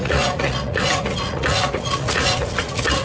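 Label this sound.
floor jack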